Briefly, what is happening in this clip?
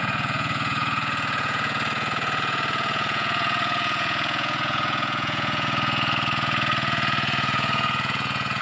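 Walk-behind two-wheel hand tractor's engine running steadily as the tractor tills a flooded rice paddy on cage wheels.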